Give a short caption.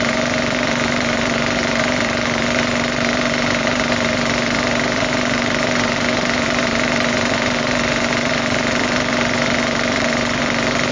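A steady, unchanging buzzing drone: a few held tones over an even hiss, with no breaks or rhythm.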